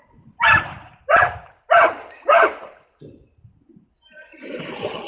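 A dog barking four times in quick succession, about a second in, then a soft rush of seawater washing over rocks near the end.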